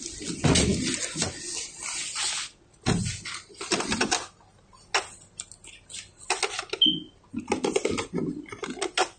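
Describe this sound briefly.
Handling noise from unpacking a file safe.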